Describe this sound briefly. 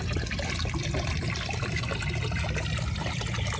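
Water trickling and splashing steadily into a koi pond, the constant flow of the pond's filtration return.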